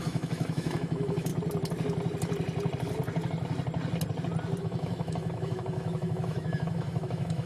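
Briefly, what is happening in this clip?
A small engine running steadily with a fast, even beat.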